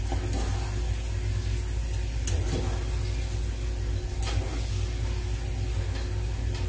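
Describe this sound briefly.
A utensil scraping and tapping against a skillet as browning ground beef is chopped into small pieces, with irregular clicks throughout and light sizzling, over a steady low hum.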